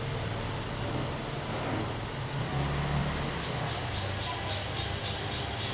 大仁街, Tamsui District - Cicadas and traffic sound
Cicadas sound and traffic sound
Zoom H2n MS+XY